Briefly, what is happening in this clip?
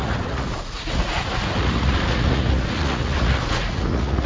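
Wind buffeting the microphone of a skier's camera during a fast descent.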